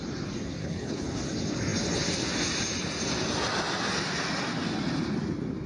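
Fouga CM.170 Magister's twin Turbomeca Marboré turbojets at high power as the jet rolls down the runway for takeoff: a loud jet roar with a high whine that builds as it passes and eases a little as it moves away.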